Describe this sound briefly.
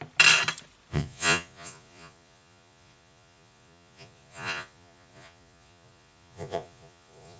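Scattered sharp clicks and taps from a smartphone's internal parts being handled and snapped into place by hand: clips and metal brackets on the Huawei P10's lower board pressed home.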